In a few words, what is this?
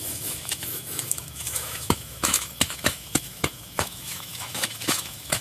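chopping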